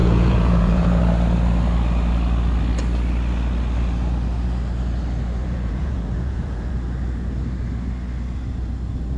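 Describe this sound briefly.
Steady engine drone of a passing motor vehicle with a deep hum.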